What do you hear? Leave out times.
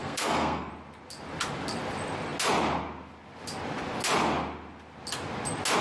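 Gunshots in an indoor shooting range.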